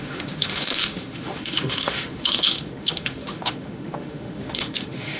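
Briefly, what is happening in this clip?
Clicks and short rattles of a small plastic pill bottle being handled and opened.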